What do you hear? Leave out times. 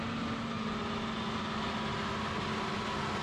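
John Deere tractor's diesel engine running steadily as it pulls a manure tanker toward the listener, getting gradually louder as it draws close.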